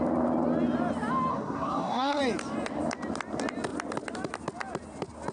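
Sideline spectators shouting and cheering at a soccer match. From about two and a half seconds in until near the end there is a quick run of sharp hand claps close by.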